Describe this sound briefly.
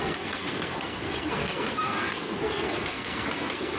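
Freight train's tank cars and covered hopper cars rolling past close by: a steady rumble of steel wheels on the rails with constant clattering clicks.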